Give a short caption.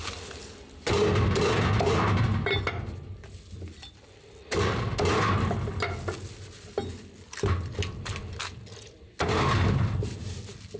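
Cleaver chopping a freshly barrel-roasted whole chicken on a wooden chopping block.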